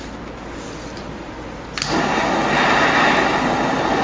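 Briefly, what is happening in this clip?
Handheld butane jet torch burning with a loud, steady hiss as it heats the nail of a glass dab rig.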